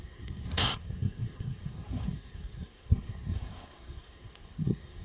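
Outdoor wind buffeting the microphone in uneven low rumbles, with one short, sharp hiss-like rustle about half a second in.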